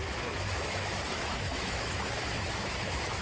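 A stream flowing steadily: an even, continuous wash of moving water.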